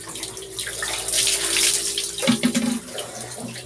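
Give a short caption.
Water poured from a plastic dipper splashing down onto a person and a concrete floor in several loud surges, with dripping in between.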